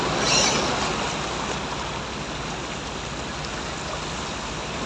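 Steady wash of the sea against a rocky breakwater, with a brief high hiss about half a second in.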